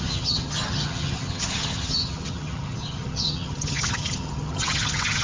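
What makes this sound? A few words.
pouring water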